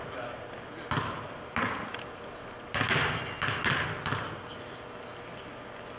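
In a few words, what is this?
basketball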